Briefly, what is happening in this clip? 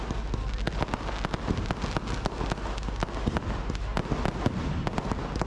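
Fireworks display firing a dense, continuous barrage: rapid bangs and crackling pile on one another without a break.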